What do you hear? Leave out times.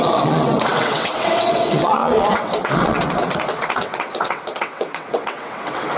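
Bare-hand pelota rally in a trinquet: sharp smacks of the ball off hands, walls and floor echoing in the hall, with voices calling.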